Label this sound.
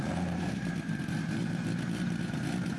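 race car engine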